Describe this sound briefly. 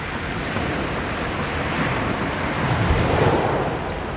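Waves breaking on a beach.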